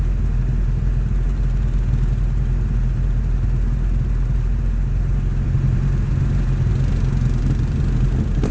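ATV engines running at low revs, a steady low rumble, as a Yamaha ATV drives slowly off through a mud hole; a brief knock near the end.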